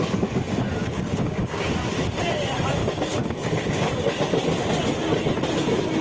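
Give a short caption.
Three-phase MEMU electric train running, heard from an open doorway: wheels clattering over the rails with rushing wind.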